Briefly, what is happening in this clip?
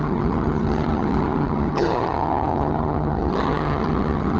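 Ice hockey play in a rink: a series of sharp knocks and thuds of puck and sticks against the boards and ice over a steady low hum.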